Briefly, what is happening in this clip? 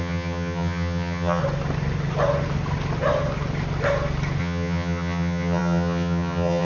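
Horses' hooves striking an asphalt street in a regular beat.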